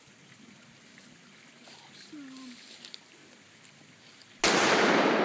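A single shot from a Remington 770 bolt-action rifle in .30-06: one sharp, very loud crack about three-quarters of the way in, followed by a long fading echo.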